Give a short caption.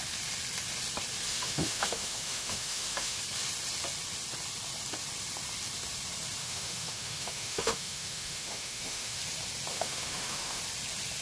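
Eggs frying in oil in a cast-iron skillet: a steady sizzle. It is broken by scattered knocks and clanks of cookware.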